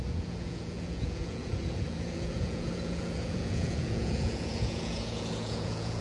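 An engine or motor running steadily with a low, even hum.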